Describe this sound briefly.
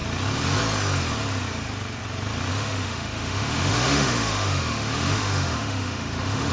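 Honda CBR250R MC19's 250 cc inline-four engine running steadily.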